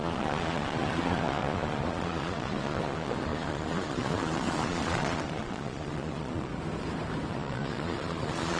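Steady wind noise on the microphone over small waves washing onto a sandy shoreline, swelling slightly a couple of times.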